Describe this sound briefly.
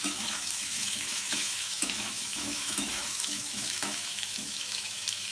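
Potato and eggplant wedges sizzling and crackling in hot oil in a kadai, turned and scraped with a metal spatula.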